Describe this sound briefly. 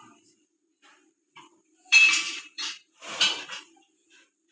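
Metal weights of a leg extension machine clanking as the lifter raises and lowers the roller pad, about six separate clanks, each ringing briefly. A faint steady hum runs underneath.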